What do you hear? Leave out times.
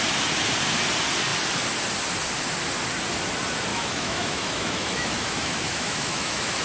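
Large waterfall cascading down rock ledges in several streams: a steady, even rush of water.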